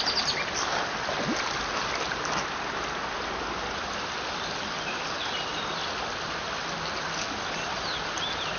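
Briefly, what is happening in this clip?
Shallow river water flowing steadily, with a bird giving short trilled calls a few times.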